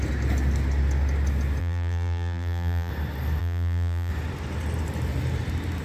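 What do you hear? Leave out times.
Steady low rumble of a vehicle moving through city traffic: engine and road noise, heaviest in the bass, running evenly.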